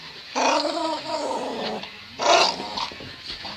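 Small dog growling in play while tugging at a stick held in a person's hand, a wavering growl lasting over a second, followed by a louder, short burst about two and a half seconds in.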